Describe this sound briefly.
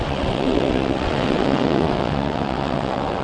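Small sea waves breaking and washing up a shingle beach.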